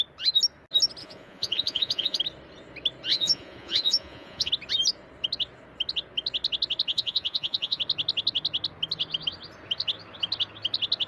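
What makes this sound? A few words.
goldfinch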